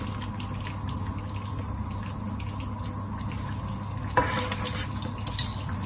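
Pot of lamb-leg broth simmering, with dripping as a stewed lamb leg is lifted out with metal tongs, and a light knock about four seconds in as the leg is set down on a wooden cutting board. A low steady hum runs underneath.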